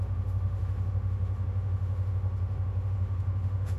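A steady low hum, unchanging throughout, with a faint click or two near the end.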